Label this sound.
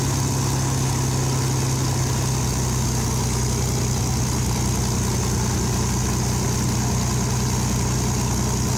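aircraft engine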